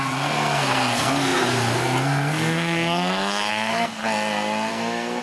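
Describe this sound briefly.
Rally car engines revving hard and climbing through the gears as the cars are driven fast on a tarmac road, with tyre squeal.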